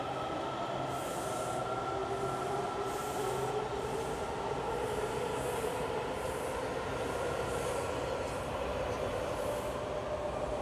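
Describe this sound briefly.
Washington Metro subway trains moving in the underground station: a steady rumble with whining tones that glide slowly up and down in pitch, and a few faint clicks.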